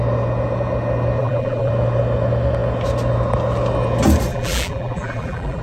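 A steady low hum, with a single knock and a short rustle about four seconds in.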